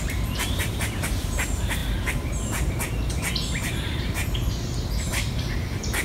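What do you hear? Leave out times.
Wild birds chirping and calling in woodland.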